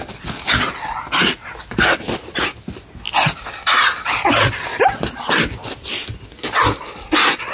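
A dog close by, with a short rising whine about four and a half seconds in, over irregular crunching footsteps on a dirt and gravel lane.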